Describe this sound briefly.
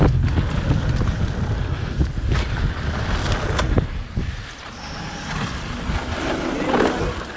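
Mountain bike riding down a dusty dirt singletrack: wind buffeting the microphone over the rumble of tyres on dirt and rock, with the bike rattling and knocking sharply over bumps.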